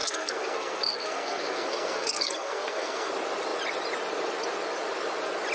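Steady dining-area background noise, dotted with short, high-pitched chirps and squeaks.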